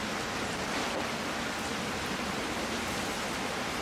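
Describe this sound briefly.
Heavy rain falling steadily in a dense hiss.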